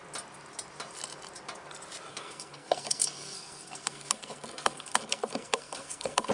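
A metal utensil clinking and scraping against a small metal camp cooking pot while food is stirred, a run of light clicks that grows busier about two and a half seconds in.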